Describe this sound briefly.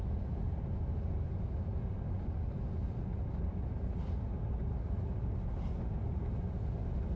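Steady low engine and road rumble of a car driving at speed, heard from inside the cabin.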